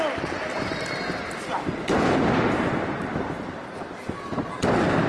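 Two loud slams of wrestlers' bodies hitting the wrestling ring mat, about two seconds in and again near the end, each ringing on briefly through the hall. Crowd voices and shouts go on underneath.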